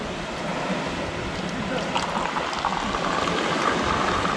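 Tea poured in a thin stream from a metal teapot held high into a glass, a steady trickling splash that starts about two seconds in, over a steady rushing background.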